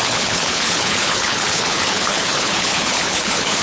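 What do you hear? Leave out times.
Rain falling steadily, an even wash of many small drops that does not change.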